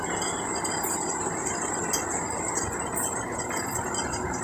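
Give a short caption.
Steady low rumbling background noise with a few faint, steady high-pitched tones above it, unchanging throughout.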